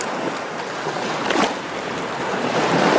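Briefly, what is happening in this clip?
Waves washing in: rushing swells of surf, one brief and two broader ones.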